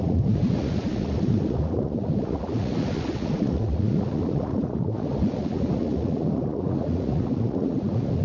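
Underwater ambience: a steady watery rumble with a hiss above it that swells and eases every second or two.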